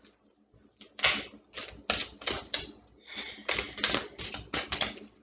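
Tarot cards being shuffled by hand: a quick, even run of short slapping swishes, about three to four a second, starting about a second in.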